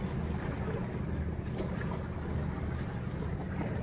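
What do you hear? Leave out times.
Steady low rumble of wind buffeting the microphone, with a few faint clicks.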